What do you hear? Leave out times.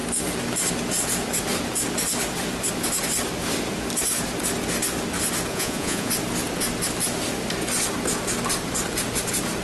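Felt-tip permanent marker writing block capital letters on graph paper: a faint, continuous run of short strokes and scrapes as each letter is drawn, over a faint steady low hum.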